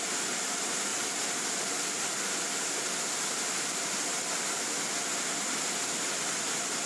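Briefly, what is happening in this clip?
Tunnel car wash blower dryers running: a loud, steady rush of air with a constant high whine.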